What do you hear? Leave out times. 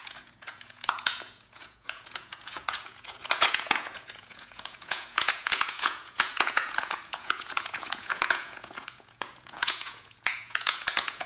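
Clear plastic blister pack and cardboard backing card crinkling and tearing by hand as a small toy car is worked free, in irregular bursts.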